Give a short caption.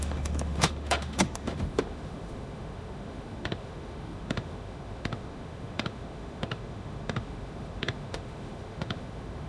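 Scattered clicks and light knocks of a wooden case being handled and its metal catches worked.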